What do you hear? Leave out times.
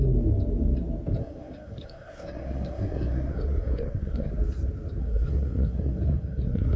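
Inside a moving car: road rumble with a whine that falls in pitch as the car slows to a stop.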